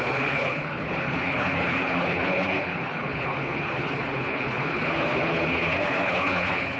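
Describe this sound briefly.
A field of winged outlaw karts racing on an indoor dirt track.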